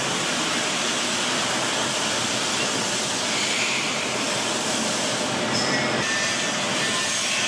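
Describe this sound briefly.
Vertical slotting machine cutting a keyway into the bore of a steel sprocket: a steady machine hiss.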